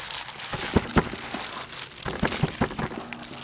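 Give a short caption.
Dry breadcrumbs rustling and crunching as hands press and turn chicken pieces in a stainless steel tray.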